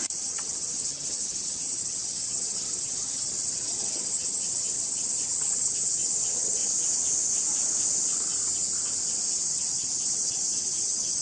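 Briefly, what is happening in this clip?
Cicadas in a loud, steady, high-pitched chorus, with a fast pulsing buzz beneath it.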